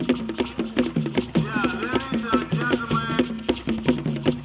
Stadium St, Ho, Ghana - The big annual Framers Festival 2004 - feat. Kekele Dance Group
the grand finale of the farmers festival with drinks and snacks for everyone and a performance of the wonderfull Kekele Dance Group